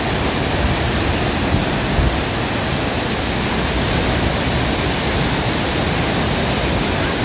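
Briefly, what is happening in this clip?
Steady rushing of a mountain waterfall and a stream cascading over rocks.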